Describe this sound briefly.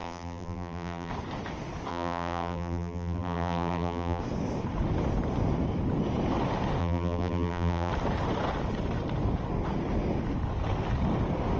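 Wind buffeting the microphone of a skier's camera during a fast downhill run, mixed with the rasp of skis on the groomed snow.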